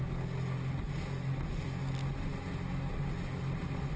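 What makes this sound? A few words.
jet ski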